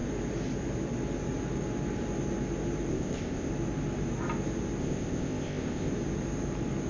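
Steady background hum and hiss of a small room, with no distinct events.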